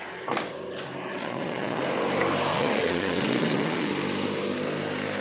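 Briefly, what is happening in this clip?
A jeepney driving past.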